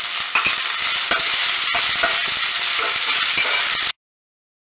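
Freshly added chopped onions sizzling in hot oil in a steel pan, with a slotted steel ladle scraping and clicking against the pan as they are stirred. The sound cuts off abruptly about four seconds in.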